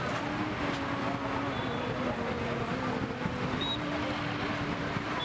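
Busy street noise: road traffic with motorbike and car engines running, over the babble of a crowd.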